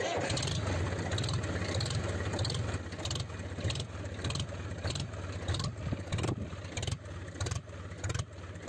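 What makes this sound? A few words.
tractor engine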